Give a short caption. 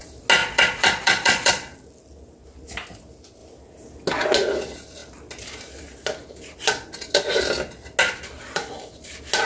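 Wire-mesh skimmer scraping and clinking against a metal frying pan while bits of batter are skimmed from the hot oil.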